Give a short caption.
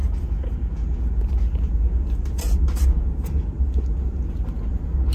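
Steady low rumble, with a few faint light clicks and soft rustles scattered through it.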